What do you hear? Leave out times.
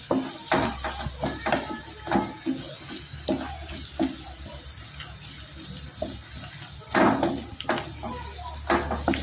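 Wooden spatula stirring, scraping and knocking irregularly against a frying pan as onion, green chillies and curry leaves sauté in oil, over a steady sizzle.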